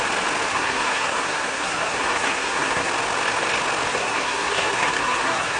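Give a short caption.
Steady road noise of a car driving at highway speed, tyres on wet asphalt with engine hum, heard from inside the cabin. A few faint ticks come through now and then.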